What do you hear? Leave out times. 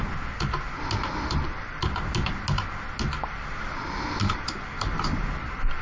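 Typing on a computer keyboard: a run of quiet, irregularly spaced key clicks.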